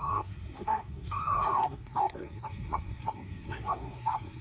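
Young puppies whining and squeaking while they suckle, a string of short high whines, some held briefly. Faint quick high chirps repeat about four times a second from about halfway through.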